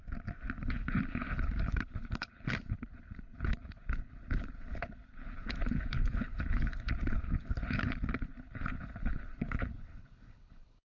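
Handling noise from a GoPro strapped to a running Rhodesian Ridgeback's harness: a dense run of sharp knocks and rattles from the camera mount as the dog moves, over a low buffeting rumble. It cuts off abruptly shortly before the end.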